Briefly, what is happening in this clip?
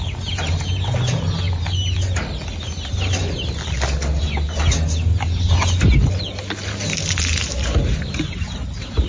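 A flock of KUB kampung chickens calling, many short calls overlapping throughout.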